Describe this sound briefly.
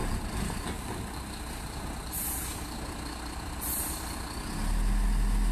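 Diesel engine of a loaded BharatBenz tipper truck running as it creeps along, growing louder as it comes closer.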